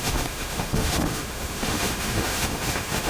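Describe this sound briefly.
Denim and cotton fabric rustling and brushing as a sewn denim bag and its lining are handled and pushed about, with a few short sharper scuffs.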